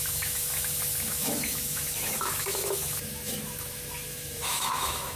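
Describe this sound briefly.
Hot oil crackling gently in a frying pan as pieces of fried snake skin are lifted out with a metal spoon.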